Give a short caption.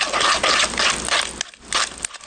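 A whisk stirring flour into a wet batter of milk, eggs and melted butter in a plastic mixing bowl: quick, irregular wet strokes with a few brief pauses.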